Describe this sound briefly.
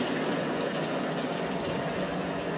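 Thermomix kitchen machine running at speed 5, its blades chopping pieces of carrot in the mixing bowl: a loud, steady motor whirr.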